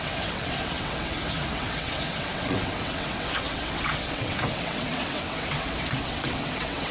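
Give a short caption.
Steady hiss of running water splashing, with scattered sharp clicks and knocks of a knife on a wooden cutting board as a conger eel is split open along its backbone.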